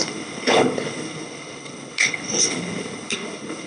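A handful of faint, sharp clicks, about five spread over four seconds, the loudest a little past the halfway point, over quiet room tone.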